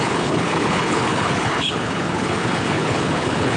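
Dense road traffic, mostly motorcycles with some cars, passing over a level crossing: a steady mix of small engines and tyre noise, with a short high-pitched blip about one and a half seconds in.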